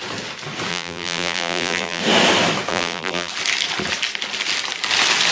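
Black plastic bag rustling and crinkling as it is pulled off a cardboard box, with the box being handled; the rustling swells louder a couple of times.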